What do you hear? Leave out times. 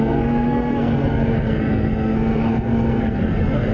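1997 Arctic Cat ZR 440 snowmobile's two-stroke twin engine running under way, its pitch rising and falling with the throttle over a steady rushing noise.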